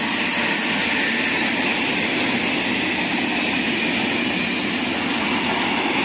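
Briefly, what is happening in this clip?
A freight train of tank wagons, hauled by an electric locomotive, passing close by at speed with its rolling rumble and wheel noise.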